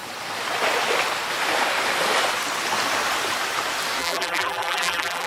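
Steady wash of open-sea waves and wind, fading in over about the first second.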